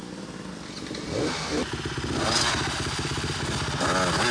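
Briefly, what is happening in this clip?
Enduro dirt-bike engines revving hard under load on a steep climb.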